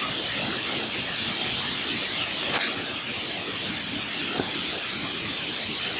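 A pencil poking small holes in the soil of a seed tray: two sharp clicks, about two and a half seconds in and a fainter one a couple of seconds later, over a steady hiss.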